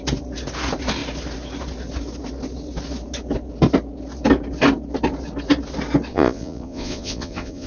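Microfiber cloth wiping down wet shower tiles: quiet rubbing at first, then a run of short squeaks and knocks through the middle.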